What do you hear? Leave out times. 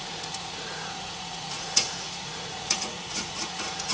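Fingers handling a rough, lumpy ABS 3D print, making scattered small clicks and crackles of hard plastic.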